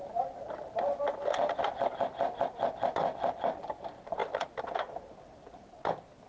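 Airsoft fire: a rapid, irregular string of sharp cracks and clicks for about four seconds, starting half a second in, then one more loud crack about a second later.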